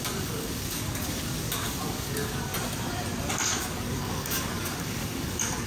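Rice and vegetables sizzling on a hibachi flat-top steel griddle while metal spatulas scrape and tap against the plate. The sharp scrapes come several times, the loudest a little past halfway and two more near the end.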